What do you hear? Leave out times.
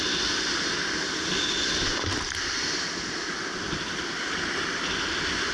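Steady rush of big whitewater rapids on a river in high flow, heard close up from the kayak.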